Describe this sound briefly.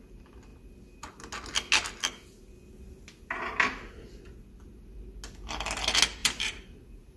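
Phillips screwdriver backing out the screws of a deadbolt's inside thumb-turn plate.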